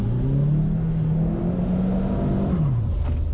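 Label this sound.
car engine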